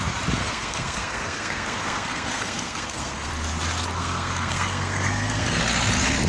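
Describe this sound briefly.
Outdoor street sound.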